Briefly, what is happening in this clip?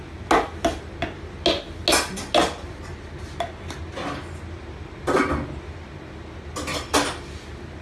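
Small clear plastic cup and lid clicking and knocking together as they are handled by a toddler.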